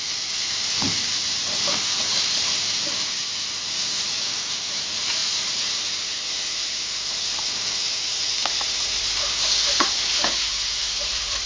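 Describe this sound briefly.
Hot oil sizzling in a wok as pork belly pieces fry and are lifted out.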